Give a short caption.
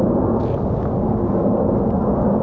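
Steady low rumble of a jet airliner flying overhead, with a few faint clicks.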